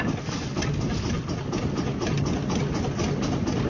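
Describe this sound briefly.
A small fishing boat's engine running with a fast, even beat.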